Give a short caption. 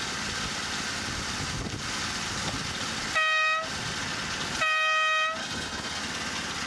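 Engine of a 7¼-inch-gauge BR Class 03 outline model diesel shunter running steadily as the locomotive travels along the track.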